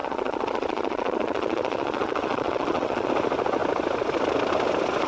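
Tandem-rotor Boeing Vertol 107 (HKP 4) military helicopter flying in low, its rotor blades beating with a rapid, steady chop over the whine of its engines.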